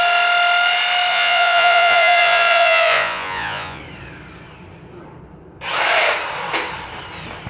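Corded electric drill boring into ceramic wall tile: a high motor whine that dips and climbs as the trigger is worked at the start, then holds steady, turning louder and harsher just under two seconds in as the bit bites. It winds down with a falling whine about three seconds in, and a shorter harsh burst follows about six seconds in.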